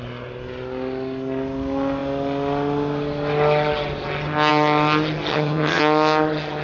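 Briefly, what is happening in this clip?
Edge 540 aerobatic monoplane's engine and propeller droning through a display routine.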